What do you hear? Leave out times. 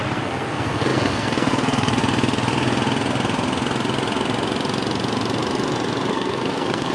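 Steady roadside traffic noise, with vehicle engines running and passing.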